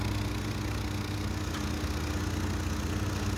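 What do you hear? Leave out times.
The engine of a GTFM 120 LE tow-behind ATV flail mower runs steadily, together with its spinning flail rotor, while a quad tows it through grass; the quad's engine runs underneath. The sound is loud and even throughout.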